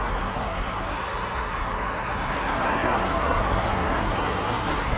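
Highway traffic passing close by: a steady wash of tyre and road noise from cars going past, swelling a little in the middle.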